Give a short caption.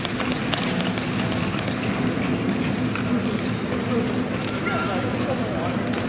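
Speed-skate blades striking and scraping the ice in quick running strides during standing starts, over indoor rink noise with voices in the background.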